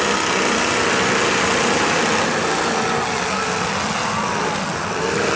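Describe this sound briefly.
Demolition derby cars' engines revving and running, the pitch rising and falling, mixed with steady crowd noise.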